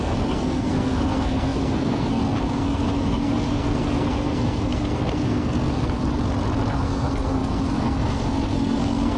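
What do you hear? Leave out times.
Briggs & Stratton LO206 four-stroke single-cylinder kart engine running under racing load. Its note rises and falls gently with throttle through the laps, over a steady rush of noise.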